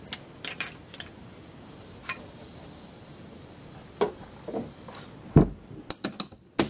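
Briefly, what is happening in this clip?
Small metal engine parts and a blast cabinet's door and latch being handled: scattered light clicks, knocks and clinks of metal on metal.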